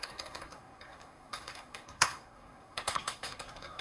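Typing on a computer keyboard: short runs of keystrokes with pauses between them, and one louder key strike about two seconds in.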